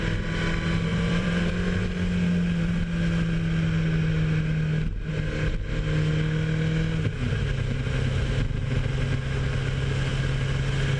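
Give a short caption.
Engine of the vehicle carrying the camera, running steadily under way at road speed.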